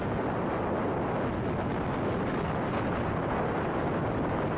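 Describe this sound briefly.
Wind buffeting the microphone over a motorcycle engine running steadily on the move; a loud, even rush with no distinct engine note standing out.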